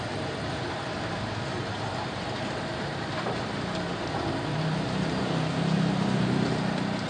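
Steady street traffic noise, with a vehicle engine growing louder and passing about four and a half seconds in.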